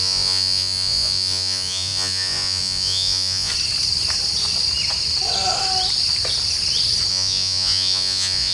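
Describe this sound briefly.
Steady high-pitched insect chorus, like crickets trilling without a break.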